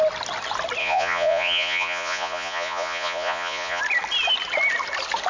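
Water trickling and splashing, with many short, high chirping calls over it.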